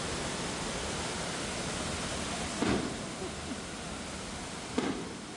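Large waterfall on the rain-swollen Mojaflores river: a steady, even rush of falling water, broken twice by a short bump, midway and near the end.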